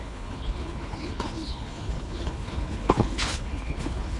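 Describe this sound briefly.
Tennis ball on a clay court.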